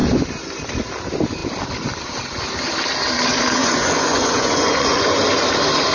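Homemade ride-on toy truck running as it tows a trailer over gravel, its wheels crunching on the stones. The motor's steady hum becomes clear about three and a half seconds in.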